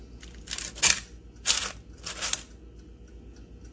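Parchment paper liner crinkling in an air fryer basket as cooked salmon patties are lifted and flipped by hand, in three short rustles.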